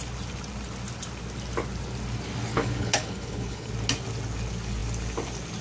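Breaded chicken wings deep-frying in hot oil in a pot: a steady sizzle with a few sharp clicks scattered through it.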